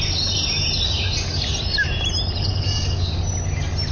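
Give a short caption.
Many small birds singing and chirping in the background in a busy chorus, over a steady low rumble of outdoor noise on the microphone.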